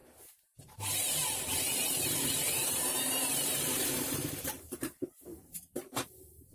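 Sewing machine running at speed, stitching a dart through the blouse fabric for about four seconds from a little over half a second in. After it stops come a few sharp clicks.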